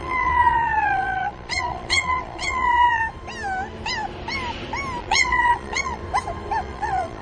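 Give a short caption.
Puppy crying for its mother.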